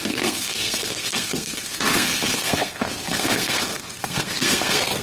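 Thin white wrapping crinkling and rustling as it is pulled off a handbag, with irregular crackles and a louder rustle about one and a half seconds in.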